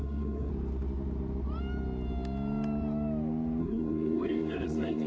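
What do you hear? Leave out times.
Side-by-side UTV engine running at low speed as the vehicle crawls over a rough trail, its pitch rising and falling with the throttle several times.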